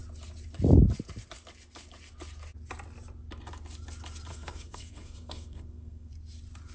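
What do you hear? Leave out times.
Small clicks and rattles of a screwdriver and mounting hardware as shock absorbers are screwed onto an RC truck's chassis. A single dull thump.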